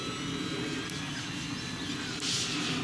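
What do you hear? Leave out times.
Small electric park-flyer RC airplane in flight, its motor and propeller giving a high whine that rises and falls in pitch as the throttle and distance change.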